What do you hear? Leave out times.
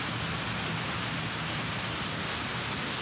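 A John Deere combine harvesting corn: a steady engine hum under a loud, even rush of chopped stalks and chaff thrown from the rear spreader.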